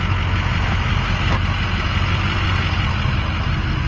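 The truck's 6.0-litre turbo diesel V8 is idling steadily, giving a constant low hum.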